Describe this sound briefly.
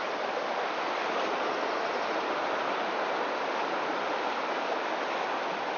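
Fast river current rushing steadily around a wading angler, with faint high chirps now and then.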